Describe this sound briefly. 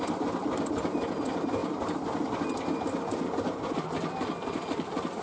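Poha (flattened rice) making machine running, a fast, steady rattling clatter as the rice is pressed and the flakes are thrown out.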